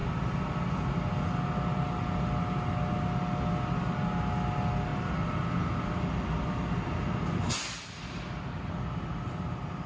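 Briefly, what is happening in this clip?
NJ Transit electric locomotive standing under the overhead wire, running with a steady machine hum and a few steady tones.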